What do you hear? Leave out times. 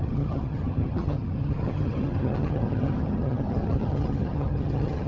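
Local diesel railcar running along the track: a steady rumble with scattered clicks from the wheels passing over rail joints.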